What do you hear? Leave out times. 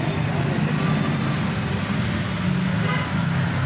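Motor vehicle engine running amid road traffic, a steady low rumble.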